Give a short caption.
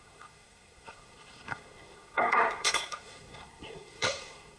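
Eating at the table.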